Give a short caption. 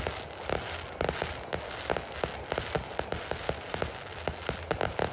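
Fireworks going off in a dense barrage: many sharp bangs in quick succession over a continuous crackle.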